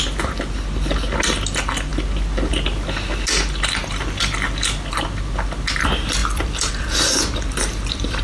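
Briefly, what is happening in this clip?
A person eating a whole cooked octopus, biting and chewing its rubbery tentacles, with scattered sharp mouth clicks and smacks.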